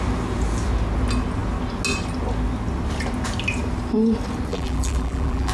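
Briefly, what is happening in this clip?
Close-miked eating sounds of a person picking at and eating bony fish.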